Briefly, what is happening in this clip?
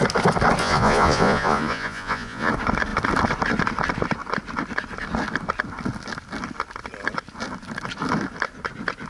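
Dog (Dachshund–Lab mix) panting in a quick, steady rhythm, heard very close from a camera worn on its back.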